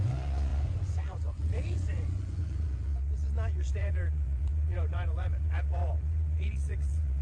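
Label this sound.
car engine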